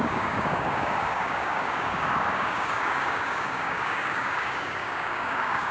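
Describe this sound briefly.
Steady rushing roar of distant traffic.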